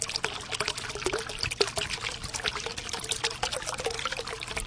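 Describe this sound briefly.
Fresh-water spring spilling from between rocks into a shallow pool: a steady pouring, trickling splash of falling water.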